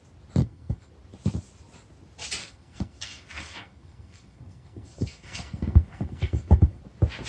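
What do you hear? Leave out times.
Lhasa Apso puppy scrabbling and digging in a fleece-lined dog bed while playing with a fabric toy: irregular scratching and rustling with soft low thumps.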